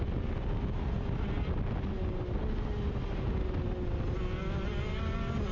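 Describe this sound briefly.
Shifter go-kart engine at racing speed, its pitch climbing hard under acceleration and falling away into corners, over and over through a lap.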